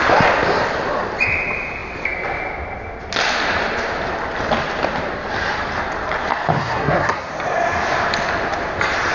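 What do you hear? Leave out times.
Ice hockey play heard close up from behind the net: skate blades scraping and carving the ice, with scattered sharp clacks of sticks and puck.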